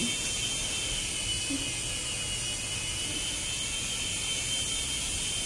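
A small battery-powered toy airplane's electric motor and propeller running steadily: a constant whir with a high whine.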